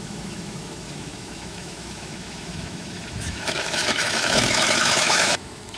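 Water from a model Savery steam engine's delivery pipe pouring into a glass bowl with a steady splashing hiss. About three and a half seconds in, it gives way to a much louder, spluttering hiss as steam and water spurt from the pipe, the sign that the chamber has run empty of water. The hiss stops suddenly near the end.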